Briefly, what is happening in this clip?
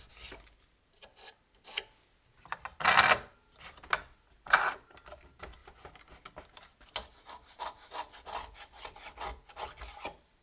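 Hand router plane scraping and shaving across wood in short strokes.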